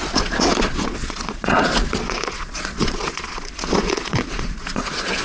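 Dry pine needles and leaf litter crackling and rustling as a hand digging tool is worked into the forest floor to dig out a pine mushroom, with a run of sharp snaps, the loudest about four seconds in.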